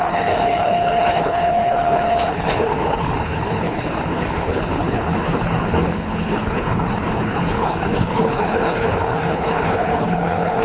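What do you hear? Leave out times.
Kintetsu 22000 series limited-express motor car running at speed, heard from inside the car: a steady rumble of wheels and running gear with light clicks of rail joints.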